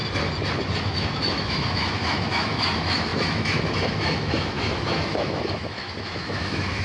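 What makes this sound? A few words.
freight train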